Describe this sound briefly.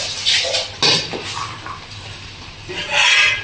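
Metal spoon scraping and clinking against a large metal bowl while mixing raw drumstick leaves with black-eyed peas and chilli powder, in irregular strokes.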